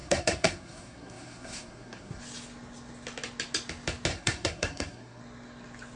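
Spoon and spatula knocking and scraping against a container while mixing pesto: a few clicks near the start, then a quicker run of clicks around the middle. A steady low hum sits underneath.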